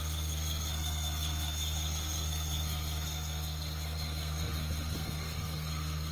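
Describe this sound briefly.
A motor running steadily with a deep hum.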